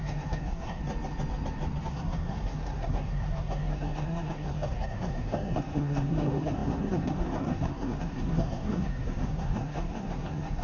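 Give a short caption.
Stepper motors of an MPCNC-driven sand table humming steadily as a magnet under the sand drags a steel ball along its path at about 24 mm/s.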